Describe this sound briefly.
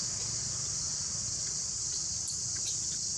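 Steady outdoor ambience.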